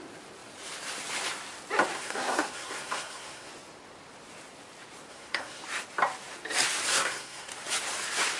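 Light handling sounds as a wooden block is fitted between a wood lathe's centres with the lathe switched off: scattered soft knocks and clicks with some rubbing, quiet at first and busier in the second half.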